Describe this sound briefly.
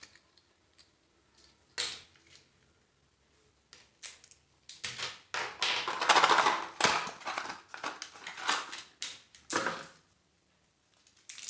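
Small cardboard mystery boxes being torn open, with wrapped candies and small plastic toys handled: bursts of crinkling, tearing and light plastic clicks, separated by short quiet gaps.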